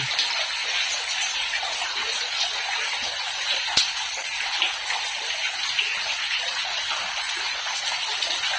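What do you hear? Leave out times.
Spring water falling in thin streams from a limestone cave ceiling and splashing into the water below.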